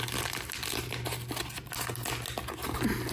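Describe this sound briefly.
Small crimp-sealed, foil-lined paper wrapper being worked open with the fingers, crinkling and tearing in short, irregular crackles.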